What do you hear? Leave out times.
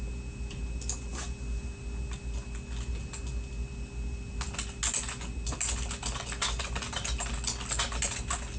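Typing on a computer keyboard.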